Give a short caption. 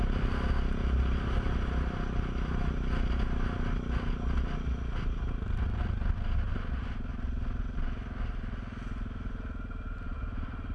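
Motorcycle engine heard from on board while riding.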